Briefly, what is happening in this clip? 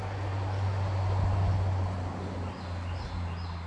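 Outdoor ambience.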